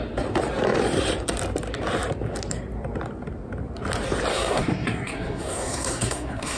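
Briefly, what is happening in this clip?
Cardboard burger box and paper drink cup being picked up, moved and set down on a table: scraping and rustling, with a few light knocks spread through.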